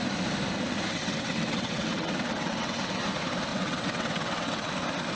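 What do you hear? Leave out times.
Eurocopter EC130 B4 helicopter running on the ground after start-up, its Turbomeca Arriel turboshaft and rotor giving a steady, unchanging rush with a thin high whine over it.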